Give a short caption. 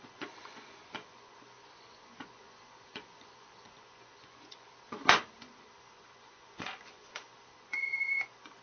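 Two sharp snips of side cutters clipping out a suspected shorted tantalum capacitor on a circuit board, the first the loudest.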